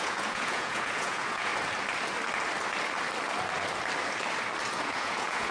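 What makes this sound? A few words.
applause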